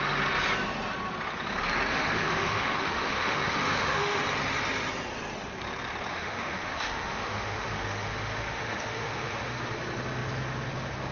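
Steady noisy rush and low hum at an outdoor street-food stall while a paratha cooks on a large iron griddle, with one sharp metal clink about seven seconds in.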